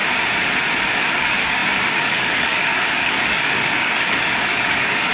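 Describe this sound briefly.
Underground cave stream rushing over small waterfalls and rapids in a limestone streamway: a steady, even rush of water.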